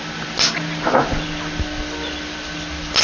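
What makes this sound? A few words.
nail gun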